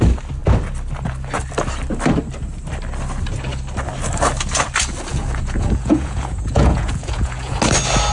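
Several separate knocks and thunks as a shooter gets out of a car and pulls a rifle from the open rear hatch: car door and hatch handling and gear knocking against the vehicle. The loudest knock comes about six and a half seconds in.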